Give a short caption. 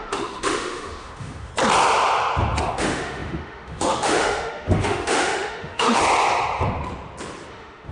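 A squash rally.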